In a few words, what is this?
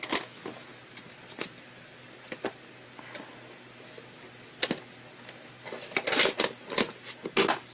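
VHS tape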